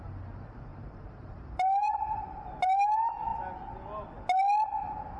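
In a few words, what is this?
police siren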